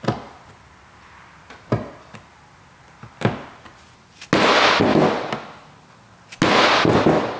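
Hand tools worked against leather on a wooden bench: three short, sharp knocks, then two louder rough scraping bursts, each starting with a hard hit and lasting about a second and a half.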